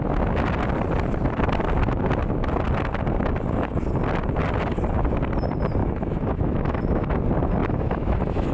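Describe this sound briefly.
Steady wind rush on the microphone of a rider on a moving Yamaha NMAX scooter, with the scooter's running and road noise blended underneath.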